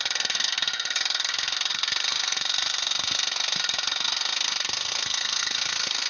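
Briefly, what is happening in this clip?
Small hand-cranked cable winch being wound, its ratchet pawl clicking rapidly and evenly as the cable raises a tipping trailer box.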